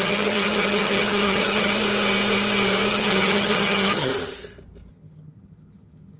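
Nutribullet-style single-serve blender running steadily at full speed, blending ice cubes and fruit into a smoothie. About four and a half seconds in it is switched off and winds down, followed by a few faint clicks as the cup is lifted off the motor base.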